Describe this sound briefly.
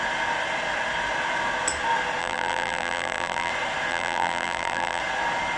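Milling machine spindle running with a steady whine while an end mill cuts a flat on a small brass part.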